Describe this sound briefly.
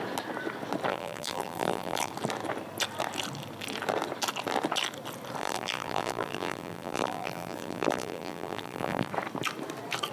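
Close-up mouth sounds of chewing a handful of rice with saucy pork curry: wet chewing with frequent sharp, irregular lip-smacks and clicks.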